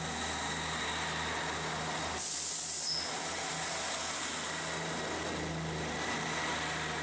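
Diesel train engine idling steadily with a low hum, and a short hiss of air about two seconds in.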